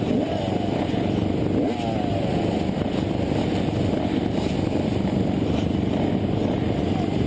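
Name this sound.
dirt bike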